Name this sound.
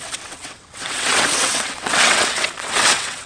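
sailcloth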